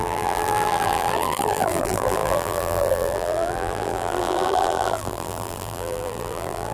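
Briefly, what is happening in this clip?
A Pro Boat UL-19 RC hydroplane's 2000 kV brushless motor whining as the boat runs laps at speed, its pitch rising and falling as it goes through the turns.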